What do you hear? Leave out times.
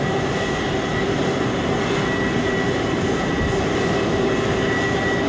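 Airbus CC-330 Husky (A330) turbofan engines running at taxi power: a steady jet rumble with a high whine.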